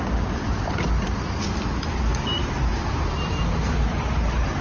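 Steady low rumble of a car at a fuel pump, with a few faint clicks and two short high beeps about halfway through.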